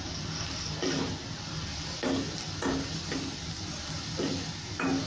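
Steel ladle stirring garlic in a black kadai, clinking against the pan several times at irregular intervals, over a faint steady sizzle of garlic frying in oil.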